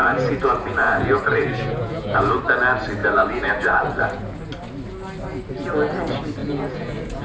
Corniglia, train station - electric bells
(binaural). two little electric bells attached to the front of the train station, ringing for no particular reason. at first I thought they ring when a train arrives at the station but then I noticed them ringing for long minutes even if no train was coming.
3 September 2014, 19:28